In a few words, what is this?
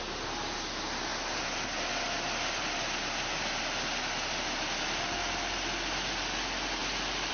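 waterfall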